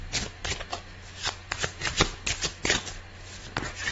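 A deck of tarot cards being shuffled by hand: quiet, irregular flicks and slaps of cards, about three or four a second, the first the loudest.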